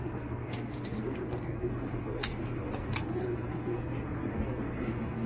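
Fingers mixing and squeezing moistened rice with curry on a plate: soft squishing with a few small clicks, over a steady low hum.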